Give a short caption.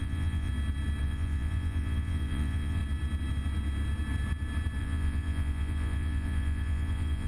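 Cockpit sound of an Airbus (Eurocopter) AS350 B3 single-turbine helicopter in steady flight: a loud, even low rotor drone with a steady high whine over it.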